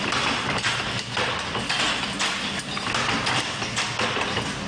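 Automatic steel-wire chain-making machine running, forming twisted wire links: sharp clacks a couple of times a second over a steady mechanical hum. The sound cuts out completely for about half a second near the end.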